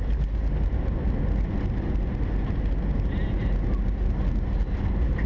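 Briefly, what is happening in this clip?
Cabin noise of an Airbus A319 rolling on the runway after landing: a steady low rumble from the engines and wheels.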